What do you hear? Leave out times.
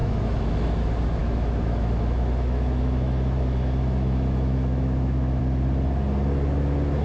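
Single-engine light aircraft's piston engine and propeller running steadily, heard from inside the cockpit, with the engine note stepping a few times as power is changed on the landing approach.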